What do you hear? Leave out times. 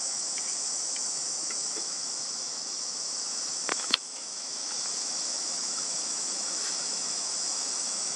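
Steady, high-pitched chorus of insects droning without pause, with a few sharp clicks scattered through it.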